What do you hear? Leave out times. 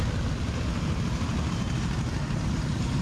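Motorcycle engines running, a steady low sound with no clear single pass-by.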